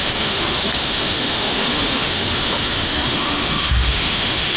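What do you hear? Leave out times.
Food sizzling and hissing steadily on a hot iron serving plate of tieban rice.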